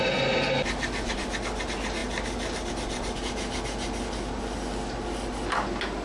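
Coloured pencil shading quickly back and forth on paper, a fast, scratchy rubbing. At first it sits under a louder, steady drone of several held tones, which cuts off abruptly about half a second in.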